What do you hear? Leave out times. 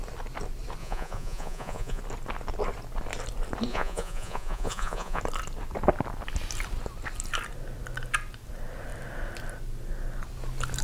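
Close-miked chewing and biting of dolmas (stuffed grape leaves), with many small, irregular wet mouth clicks.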